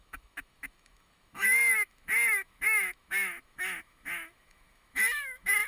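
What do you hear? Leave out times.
Duck call blown in mallard-hen quacking sequences.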